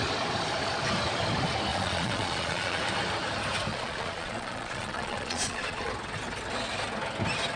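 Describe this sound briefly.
Diesel engines of heavy earthmoving machinery running steadily, with scattered clanks and knocks.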